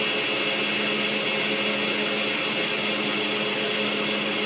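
Woodfast wood lathe's motor and spindle running steadily at full speed, about 2700 RPM: an even hum with a hiss.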